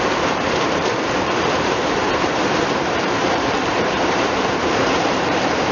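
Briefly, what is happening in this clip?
Heavy rain pouring down in a loud, steady hiss.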